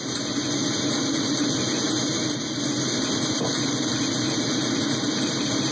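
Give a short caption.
MSR Whisperlite liquid-fuel stove burning isopropyl alcohol through its drilled-out kerosene jet: a steady, even low rushing from the burner.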